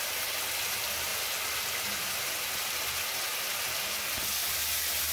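Tomato-onion masala sizzling steadily in hot oil in an iron kadhai over a gas burner, with a low, even rumble underneath.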